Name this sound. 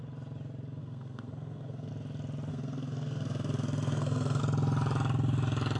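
vehicle engine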